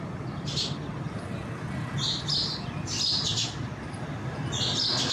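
Small birds chirping in short high bursts, about four times, over a steady low hum.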